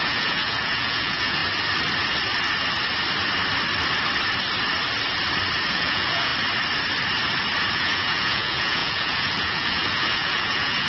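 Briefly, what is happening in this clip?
Automatic carton packing machine and bottle conveyor line running: a loud, steady machine noise with a high, even whine and no distinct knocks.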